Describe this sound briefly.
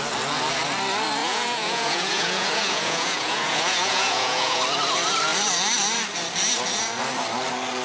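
Several large-scale 1:5 RC off-road buggies racing, their small petrol two-stroke engines overlapping and revving up and down continuously as the cars accelerate and brake around the dirt track.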